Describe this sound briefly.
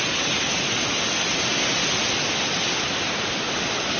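Tall, narrow waterfall plunging down a rock cliff: a steady rushing hiss of falling water.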